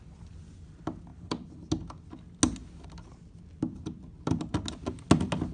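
Irregular knocks and clicks, about a dozen, the two loudest about two and a half and five seconds in, over a faint low hum: handling noise from a handheld camera being moved around.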